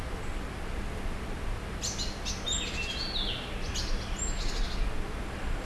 Soundscapes > Urban
250725 09h26 Albi Jardins Du Palais - Facing West OKM1
Subject : Albi Jardins Du Palais West side facing west. Date YMD : 2025 July 25 Location : Albi 81000 Tarn Occitanie France. Soundman OKM1 Binaural in ear microphones. Weather : Light grey sky (with small pockets of light). A few breezes About 16°c Processing : Trimmed and normalised in Audacity.